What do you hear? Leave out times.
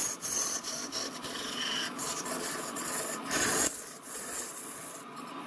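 A turning chisel cutting into a large piece of wood spinning on a lathe: a rough, scraping hiss of shavings being cut, which keeps breaking off and coming back as the tool bites and eases off. Under it runs a steady hum.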